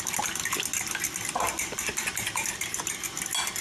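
A fork beating a raw egg in a ceramic bowl: rapid, uneven clinks of metal against the bowl's side, with two louder knocks, one about one and a half seconds in and one near the end.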